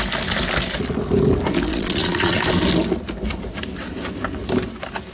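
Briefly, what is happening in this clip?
A wet sponge being squeezed and scrubbed in a soapy stainless-steel sink: squelching and sloshing of suds and water.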